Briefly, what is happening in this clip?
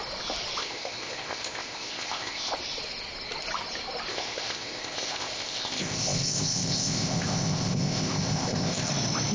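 Outdoor insect chorus: a steady, high-pitched drone of calling insects.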